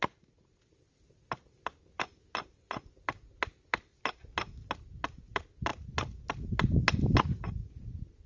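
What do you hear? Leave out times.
Small hatchet or knife chopping a piece of wood on a wooden table.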